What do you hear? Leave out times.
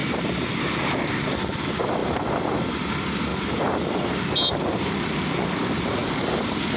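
Passenger train running: a steady rumble of wheels on the track with wind on the microphone.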